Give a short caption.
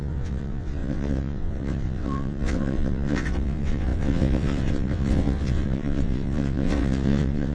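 Steady engine and road noise heard from inside a moving vehicle, with occasional faint clicks and rattles.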